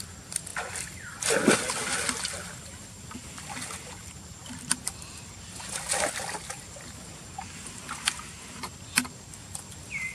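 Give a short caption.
Shallow pool water splashing and sloshing as a macaque moves and paddles at the pool's edge.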